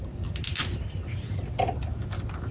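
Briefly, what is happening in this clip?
Light clicks and rattles of hands handling wires and plastic connectors at an under-hood fuse block.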